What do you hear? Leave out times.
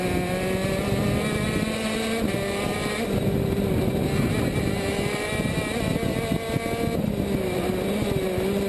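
On-board sound of a KZ2 shifter kart's 125 cc two-stroke engine at racing speed, its note rising and falling again and again as it accelerates down the straights and slows for corners.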